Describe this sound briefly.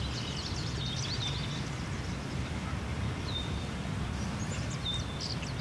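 Small birds chirping in short repeated calls over a low steady background rumble.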